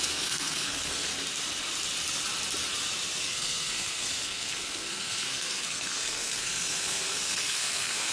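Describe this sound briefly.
N-gauge model trains running on the track: a steady hissing rattle of small wheels on rail.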